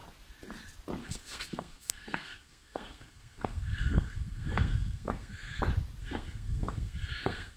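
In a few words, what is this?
footsteps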